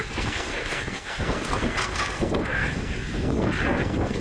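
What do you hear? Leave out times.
Enduro mountain bike descending a trail at speed. Wind buffets the microphone over the rattle of tyres, chain and frame on rough ground, with many sharp knocks.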